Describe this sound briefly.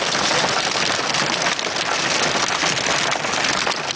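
Hail pelting down: a dense, steady clatter of countless small hailstone impacts.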